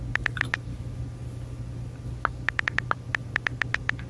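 Keystroke clicks of a phone's touch keyboard being typed on: a quick run of about six, a pause of over a second, then a faster run of about a dozen.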